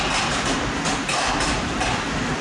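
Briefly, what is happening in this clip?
Irregular rustling and scratching of hands working through long hair as it is gathered into a ponytail.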